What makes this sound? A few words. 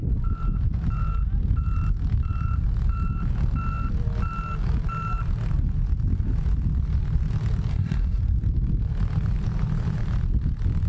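reversing alarm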